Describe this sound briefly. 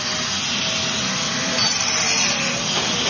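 Electric angle grinder with a cut-off disc slicing through thin steel sheet.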